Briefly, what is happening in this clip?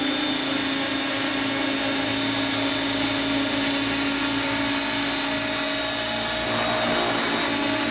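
Thunder Tiger Innovator MD530 radio-controlled electric helicopter running: a steady high motor and gear whine with the rotor's hum beneath.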